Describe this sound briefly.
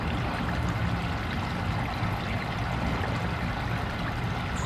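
Water trickling and splashing steadily down a small artificial backyard stream, over a low steady hum. A few brief high chirps come through the water sound.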